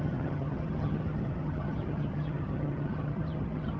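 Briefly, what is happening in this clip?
Steady low background rumble, with a few faint short high chirps scattered through it.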